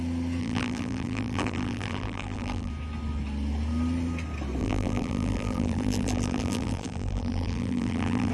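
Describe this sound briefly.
Large crawler bulldozer's diesel engine working under load while pushing a huge boulder, its pitch climbing and dropping as the load changes and growing louder as it goes.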